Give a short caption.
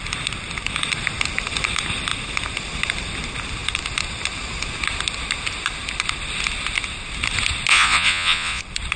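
Heavy storm surf and wind heard muffled through a GoPro HD's waterproof housing, with a steady wash of noise and many sharp ticks of rain and sea spray striking the case.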